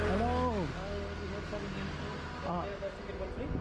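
Street traffic: a motor vehicle's engine runs with a steady low hum and passes close by, loudest in the first second, with a brief voice partway through.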